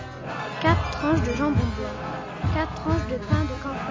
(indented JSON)
{
  "title": "Rue Duguesclin, Lens, France - \"On s'dit Quoi ?\" Installation sonore dans les jardins du Louvre Lens - été 2020",
  "date": "2020-07-15 14:32:00",
  "description": "\"On s'dit Quoi ?\"\nInstallation sonore dans les jardins du Louvre Lens - été 2020\nCommande du Louvre-Lens\nTeaser de l'installation.",
  "latitude": "50.43",
  "longitude": "2.80",
  "altitude": "45",
  "timezone": "Europe/Paris"
}